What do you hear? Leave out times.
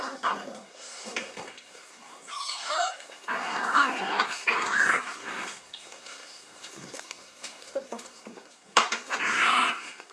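Young Dogo Argentino puppies whining and yipping in high, falling calls.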